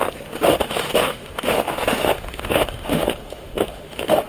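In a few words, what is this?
footsteps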